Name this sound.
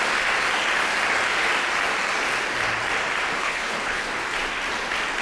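audience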